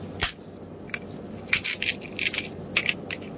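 Hand cutters snipping and crunching at the white plastic strap that holds a rat snap trap to its cardboard packaging: a string of irregular sharp clicks and crunches.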